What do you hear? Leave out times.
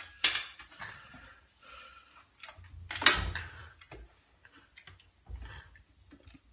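Irregular wooden knocks and scrapes as a long stick held crosswise in a French bulldog's mouth bumps against a door frame, with quiet in between.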